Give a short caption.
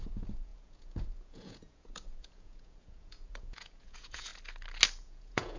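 Small clicks, taps and short scratching noises of nail tools and supplies being handled at close range.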